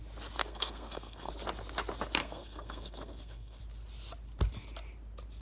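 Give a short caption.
A sheet of printer paper being rolled by hand into a tight tube, rustling and crinkling in bursts with small clicks.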